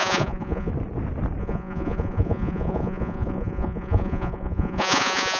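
Wind rushing over the microphone of a phone filming from a moving motorcycle: a heavy, steady low rumble. A brighter hiss-like noise sits at the very start and cuts back in sharply about four and a half seconds in.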